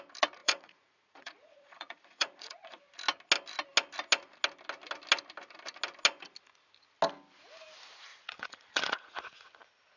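A hand tool working at a bolt in a mower's engine bay, clicking and knocking on metal in a run of sharp, irregular clicks. Near the end there is a single knock, then scraping and rustling.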